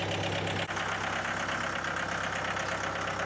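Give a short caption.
Farm tractor engine running steadily while pulling a trailer loaded with a pickup truck. The sound jumps abruptly in level and tone several times, and a few sharp knocks come through in the quieter middle stretch.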